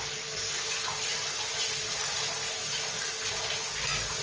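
Kitchen sink faucet running steadily as hands are rinsed under it, with a sharp knock about four seconds in; the water cuts off near the end.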